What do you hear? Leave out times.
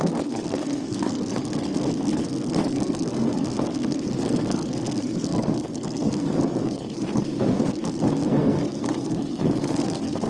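Bicycle ridden along a rough dirt trail: a steady rumble from the tyres and frame, with many small rattling knocks throughout.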